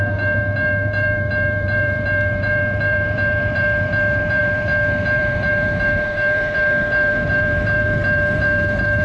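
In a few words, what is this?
level crossing bell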